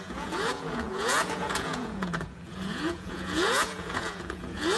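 Lamborghini Aventador LP700-4's V12 revving through a Novitec exhaust and downpipe, several quick throttle blips rising and falling in pitch. Sharp crackling pops come in around the rev peaks and drops.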